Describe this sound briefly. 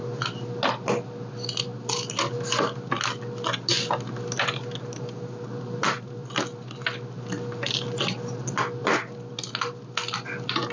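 A blue chalk block breaking and being crumbled by hand in loose chalk powder.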